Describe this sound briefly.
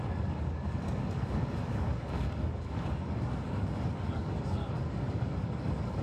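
V22 diesel shunting locomotive running steadily along light industrial track, heard from its front platform: a steady low engine drone mixed with wheel and rail noise and wind.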